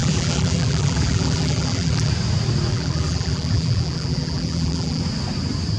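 Steady outdoor background noise: a low rumble of wind buffeting the microphone, with a constant high hiss above it.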